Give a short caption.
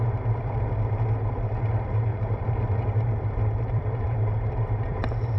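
Steady wind and road noise of a bicycle riding on wet pavement, picked up by a handlebar-mounted GoPro, with a strong low hum.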